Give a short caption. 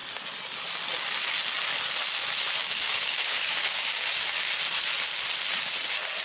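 Vegetables sizzling in hot oil in a pan, a curry of taro, potato and brinjal with fish heads being fried with spices.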